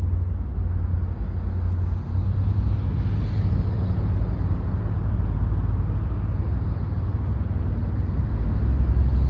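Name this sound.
ship horn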